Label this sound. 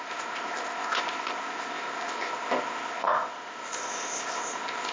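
measuring cup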